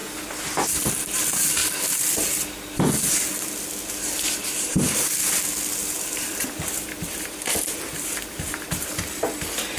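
Plastic-gloved hands rubbing and smearing lard over a thin sheet of dough on a worktop, with soft rustling from the gloves. Two sharp knocks, about two seconds apart, stand out near the middle, with a lighter click later on.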